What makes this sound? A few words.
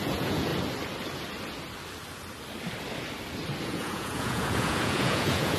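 wind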